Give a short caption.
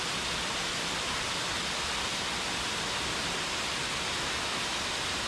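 Waterfall pouring steadily: a constant, even rush of falling water.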